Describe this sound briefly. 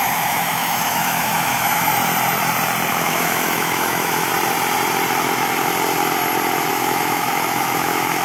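Turbine-powered RC model helicopter in flight: a steady high rushing sound from its small gas turbine and rotor, sliding up and down in pitch as it passes back and forth.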